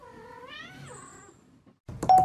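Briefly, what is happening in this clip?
Kittens mewing.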